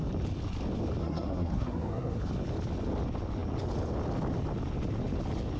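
Wind buffeting a chest-mounted action camera's microphone while a mountain bike is ridden over a stony trail, steady and loud, with small clicks and rattles from the bike over the rocks.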